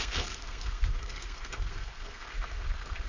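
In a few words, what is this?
hand saw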